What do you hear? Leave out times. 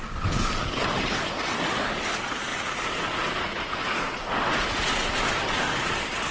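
Wind buffeting the microphone.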